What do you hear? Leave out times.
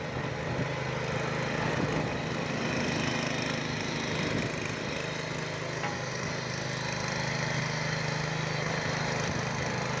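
Petrol walk-behind rotary tiller running steadily under load: the small engine's constant drone, with a dense crackling of the tines churning through the soil.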